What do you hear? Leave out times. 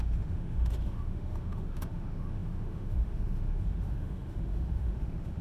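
Car engine idling, heard from inside the cabin as a steady low rumble.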